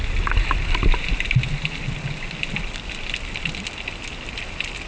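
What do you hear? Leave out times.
Underwater sound picked up by an action camera in its waterproof housing: a steady crackle of faint clicks.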